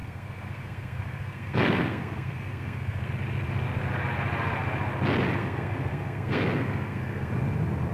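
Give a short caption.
Battle sound on an old film soundtrack: a dense rushing roar.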